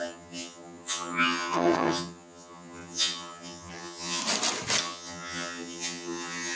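Handling noises at a meal table: a thump about one and a half seconds in, likely the glass mug set down, a few lighter clicks, then paper tissue rustling as hands and mouth are wiped.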